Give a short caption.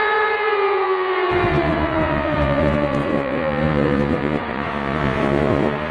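Fire station's electromechanical alarm siren holding a steady wail.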